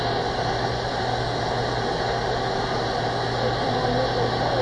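Steady hiss of shortwave static from an RTL-SDR receiver with an upconverter, demodulating AM and heard through a speaker. A steady low hum runs underneath.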